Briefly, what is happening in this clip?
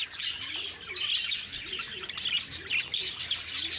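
A colony of budgerigars chattering and chirping all at once, a continuous warbling babble of many birds with sharp clicks mixed in.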